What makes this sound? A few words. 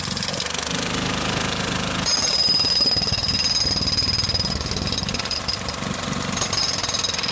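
jackhammer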